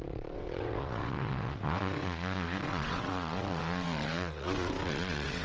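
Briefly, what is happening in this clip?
After a moment of near silence, a dirt bike engine cuts in suddenly, revving hard under load as it climbs a steep hill, its pitch rising and falling over and over as the throttle is worked.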